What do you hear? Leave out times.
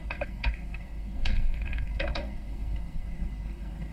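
Computer keyboard typing: scattered, irregular keystrokes with short pauses between them.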